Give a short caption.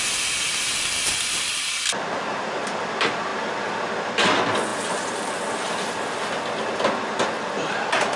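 Chicken thighs sizzling in ghee in a cast iron skillet, with clicks of metal tongs turning the pieces.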